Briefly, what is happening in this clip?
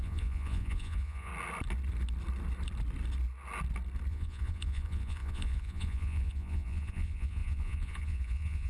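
Mountain bike ridden fast down forest trails, heard on an old GoPro HD Hero: a steady wind rumble on the microphone over the bike's rattling and the tyres crunching on gravel and rock.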